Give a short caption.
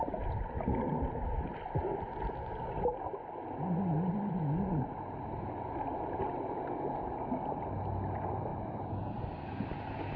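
Muffled underwater water noise, steady rushing and gurgling as the camera moves through the sea, all of it dull and low.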